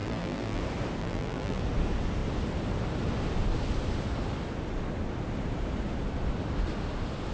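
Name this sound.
ocean waves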